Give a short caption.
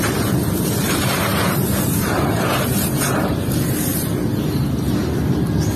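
Moulded lumps of sand and gravel mix crushed in bare hands, with the loose grit trickling and pouring through the fingers: a steady gritty rustle full of small crunches and crackles.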